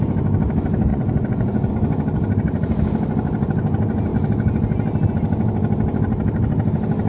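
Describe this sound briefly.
A river boat's engine running steadily with a constant low drone.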